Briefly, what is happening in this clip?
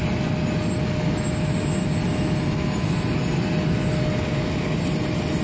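A Wirtgen W 200i cold milling machine runs under load, its cutting drum grinding up the asphalt and its conveyor dropping millings into a steel dump truck body.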